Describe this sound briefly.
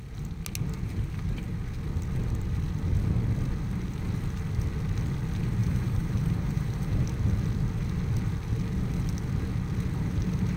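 Wind buffeting the microphone of a bicycle-mounted camera while riding, a steady low rumble.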